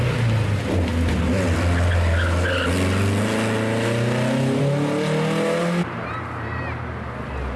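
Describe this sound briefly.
Rally cars' engines revving hard and rising in pitch, dropping back at each gear change and under braking, over several passes.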